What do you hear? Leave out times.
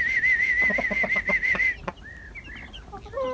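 Mother hen clucking softly to her chick.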